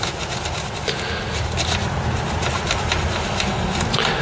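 RCA phono plug being pushed in and out of, and twisted in, the audio phono jack of an Amiga A2000 motherboard, working DeoxIT contact cleaner into the oxidised socket: faint scraping with a few small clicks, the sharpest about four seconds in.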